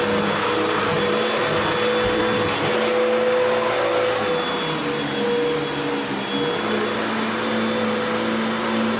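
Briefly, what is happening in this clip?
Upright vacuum cleaner running on carpet: a steady high motor whine over the rush of air, with lower tones wavering as it is pushed along.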